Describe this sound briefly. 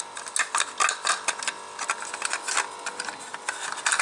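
Small hard plastic parts clicking and tapping together as the plastic body shell of a toy solar bulldozer kit is handled and pushed onto its plastic chassis: irregular sharp clicks.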